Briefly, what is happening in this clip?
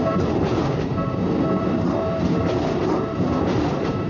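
Keikyu New 1000 series electric train passing close by over a level crossing, its wheels clacking over rail joints under a steady rumble. The crossing's warning bell keeps ringing throughout.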